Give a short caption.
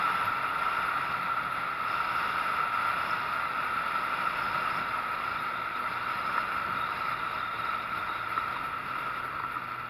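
Street motorcycle riding along, heard as a steady rush of wind noise on the camera with the engine faint underneath.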